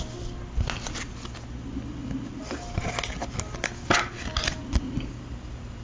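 A sleeved trading card being handled and slid into a rigid plastic top loader: scattered plastic clicks and taps with light rustling. The sharpest tap comes about three and a half seconds in.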